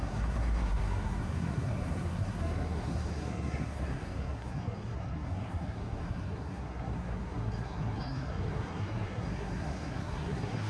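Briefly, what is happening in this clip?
City road traffic.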